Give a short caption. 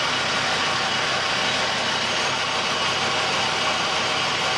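Colchester metal lathe running steadily with its gear whine while a ball-turning attachment cuts a spinning copper bar into a ball.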